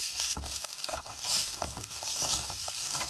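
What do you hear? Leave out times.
Dry fallen leaves rustling and crackling under footsteps and the sweeping coil of a metal detector.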